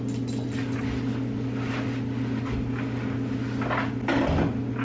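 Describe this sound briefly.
Things being handled and shifted in a coat closet: irregular knocks, clicks and thumps, a few close together, over a steady low hum.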